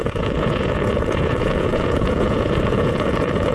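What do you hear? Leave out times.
Humidifier bubbling.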